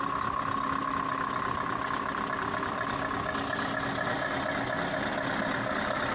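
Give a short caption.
Scania R520 truck's V8 diesel engine running as the tractor unit moves slowly with its tipper trailer, its pitch easing down.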